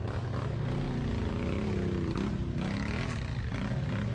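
Side-by-side UTV engine running under load, its pitch rising and falling as the throttle is worked through the middle, with tyres sloshing through muddy water.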